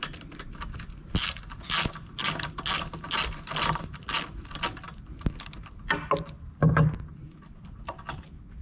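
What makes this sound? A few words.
ratchet wrench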